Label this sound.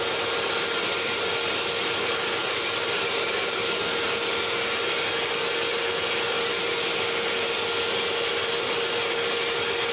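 carpet cleaner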